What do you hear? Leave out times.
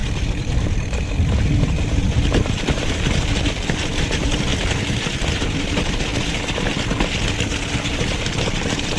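Mountain bike rolling downhill over grass: a steady mix of low tyre rumble, bike rattle and a hissing rush.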